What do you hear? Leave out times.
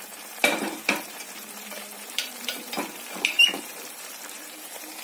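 Onion-garlic-ginger paste and spice powders sizzling in hot oil in a kadhai, with a steady hiss and about ten sharp knocks and scrapes of utensils against the pan as the spices are tipped in and stirred.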